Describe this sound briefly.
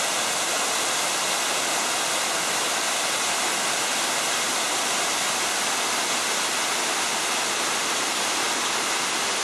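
Small mountain waterfall and stream running over rocks.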